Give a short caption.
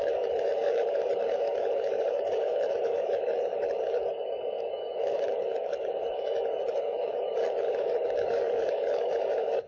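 Steady static hiss from a handheld two-meter FM transceiver's speaker with the squelch open and no voice coming through. It comes on suddenly.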